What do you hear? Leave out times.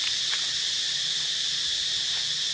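Steady high-pitched insect chorus droning without a break, with a few faint clicks over it.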